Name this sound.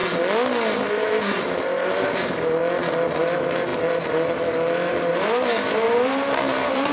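car engine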